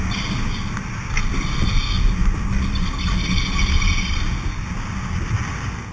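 Gerstlauer Infinity Coaster train running at speed on its steel track: low rumble of the wheels with wind buffeting the ride-mounted microphone and a few sharp clacks. The noise dies away over the last couple of seconds as the train slows on the brake run before the station.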